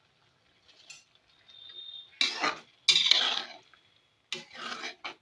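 Steel spatula scraping a metal kadai while thick pineapple chutney is stirred: four short scraping strokes with pauses between, starting a little before halfway.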